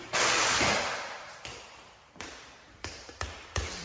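Mini basketball hoop hit on a dunk attempt: a loud clattering burst from the rim and backboard, followed by a handful of sharp, irregularly spaced thuds from the ball and sneakers on the wooden floor.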